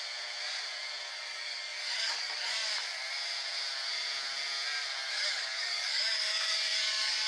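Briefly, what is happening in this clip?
Handheld electric oscillating saw buzzing steadily as it cuts through a laminated fibreglass part.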